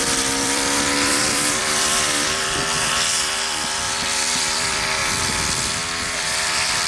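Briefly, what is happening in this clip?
Modified lawn pulling tractor's engine running hard under load as it drags a weight-transfer sled.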